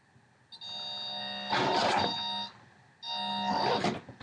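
Brushed 35-turn electric motor of an SCX10 RC crawler whining as the truck drives, starting about half a second in and stopping and restarting twice, with louder rasps of gears and tyres partway through. The motor runs on a stock ESC that the owner blames for jittery low-speed driving, since it suits only motors of 21 turns or less.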